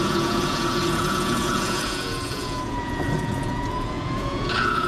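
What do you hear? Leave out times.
CNC lathe turning a metal part under flood coolant: a steady machine whine over the hiss and splash of coolant and flying chips.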